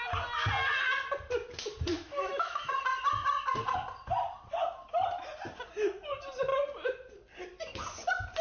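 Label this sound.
laughter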